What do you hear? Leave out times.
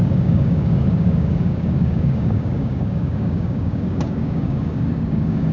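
Steady low drone of an offshore vessel's engines and machinery.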